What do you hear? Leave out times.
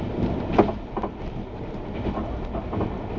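Horn of a Y2 diesel passenger railcar, heard from inside the train.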